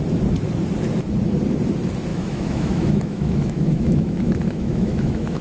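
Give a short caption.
Heavy rain falling steadily as a dense hiss of water.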